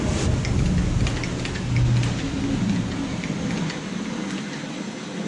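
Harbor Freight hand-pumped hydraulic cable crimper being worked to crush a copper lug onto a cable, giving scattered light clicks. Under it is a low rumble that thins out about four seconds in.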